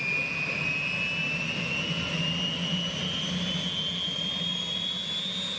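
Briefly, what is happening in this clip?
Kaman K-MAX K-1200 helicopter's turboshaft engine spooling up during start-up: a high whine rising steadily in pitch throughout.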